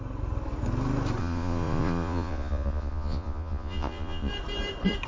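Motorcycle engine running at low speed with street noise around it. A vehicle horn sounds for about a second near the end.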